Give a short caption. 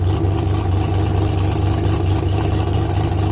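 Turbocharged LM7 5.3-litre V8 in a Chevy S-10 pickup idling steadily.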